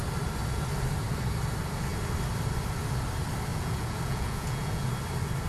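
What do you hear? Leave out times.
Steady low rumble of a heavy truck's engine and tyres on a wet highway, heard inside the cab while cruising.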